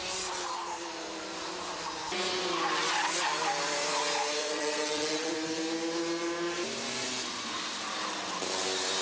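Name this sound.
kart engine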